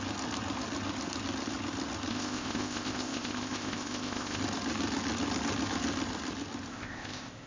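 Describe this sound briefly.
Commercial planetary stand mixer running, its wire whisk beating cake batter in a steel bowl.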